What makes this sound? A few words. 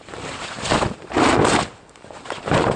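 canvas cloak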